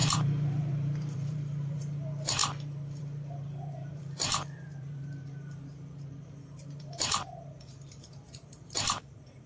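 Metal link bracelet and clasp of a wristwatch clicking as it is worked by hand: five sharp metallic clicks, each a quick double, a couple of seconds apart, as the folding clasp is tugged at.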